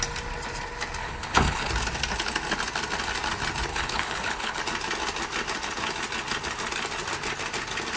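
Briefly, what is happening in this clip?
Tesvor X500 robot vacuum moving under its own power in recharging mode, its small drive motors giving a fast, even ticking whir.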